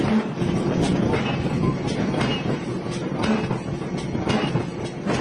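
Forge shop machinery running with a steady clatter, broken by sharp metallic clanks about twice a second at uneven intervals.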